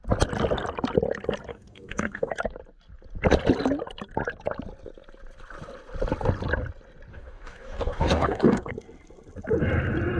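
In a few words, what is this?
water splashing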